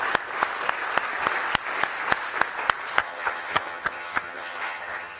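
Audience applauding at the end of a lecture. One pair of hands close to the microphone claps sharply and evenly, about two to three claps a second, above the rest. The applause eases off near the end.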